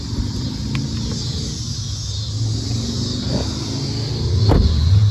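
A steady low vehicle rumble with a high cicada buzz above it. About four and a half seconds in, a car door shuts with a thump, and a sharp click follows just under a second later.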